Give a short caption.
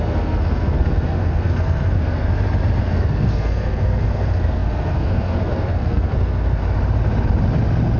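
Honda CB500X motorcycle riding at freeway speed in traffic: heavy wind rush on the action camera's microphone over the engine and surrounding trucks and cars.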